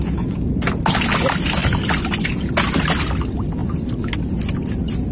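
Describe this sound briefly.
Water sloshing and splashing against a small fishing boat.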